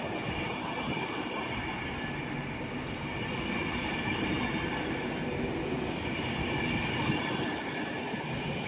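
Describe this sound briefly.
Class 390 Pendolino electric train running alongside the platform: a steady rumble of wheels on rail with a high whine held over it, and a few brief rising sweeps.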